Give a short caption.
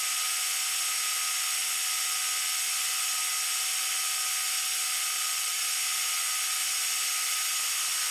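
Deckel FP1 milling machine cutting metal with a carbide-insert cutter.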